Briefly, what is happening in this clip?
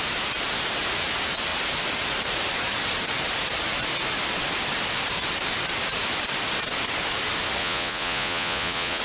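Steady white noise: an even, unchanging hiss, brightest in the treble, with no variation in level.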